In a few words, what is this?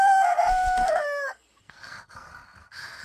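rooster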